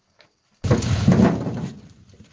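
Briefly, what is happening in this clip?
Husked ears of dried corn tipped from a woven basket clattering into a wooden truck bed, in three loud pours that each start suddenly, with scattered knocks between them.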